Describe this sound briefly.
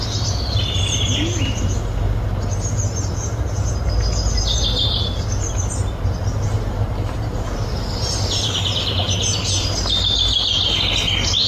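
Birds chirping and calling, many short high calls, some sweeping down in pitch, over a steady low background rumble.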